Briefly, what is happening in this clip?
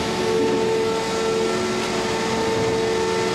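Steady machine hum with several held tones.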